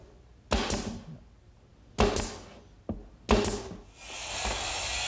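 Pneumatic nail gun firing into a plywood drawer bottom three times, about a second and a half apart, each shot a sharp bang with a short fading tail. About four seconds in, a loud steady rushing noise starts.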